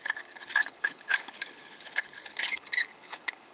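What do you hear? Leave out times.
Hands handling and taking apart a wireless microphone's handheld casing: irregular clicks, taps and short scrapes.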